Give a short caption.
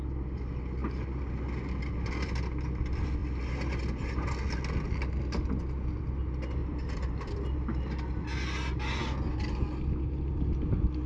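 Hyundai crawler excavator running steadily, its diesel engine humming under a steady whine, while its bucket scrapes and pushes crushed stone with scattered crunching and knocking of stones.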